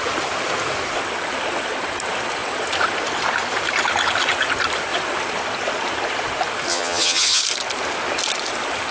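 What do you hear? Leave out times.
Shallow stream running and trickling steadily over stones, with a few short handling noises from close by.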